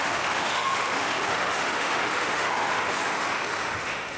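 Congregation applauding in a large sanctuary, a steady clapping that dies away near the end.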